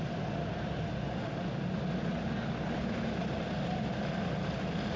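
Several single-cylinder four-stroke OHV clone kart engines running together at steady part throttle, a continuous even drone as the karts circle the dirt oval on the laps before the green flag.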